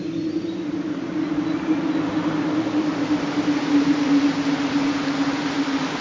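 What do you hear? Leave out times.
Waterfall rushing.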